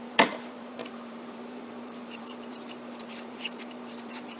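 Handling noises on a tabletop: one knock about half a second in, then light clicks and scratches of fingers working a small homemade clear-plastic mini cannon, over a steady hum.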